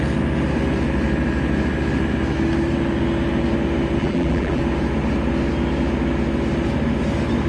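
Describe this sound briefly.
XCMG mini excavator's engine running steadily under load as the machine moves and works its boom.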